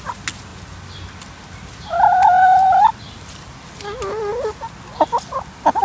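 Hens calling: one long, steady call about two seconds in, a warbling call a second later, then a quick run of short clucks near the end.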